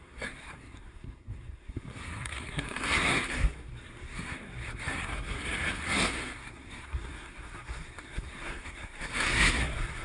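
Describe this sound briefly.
Rushing wind and snow noise on a helmet-mounted camera, swelling several times into louder swishes.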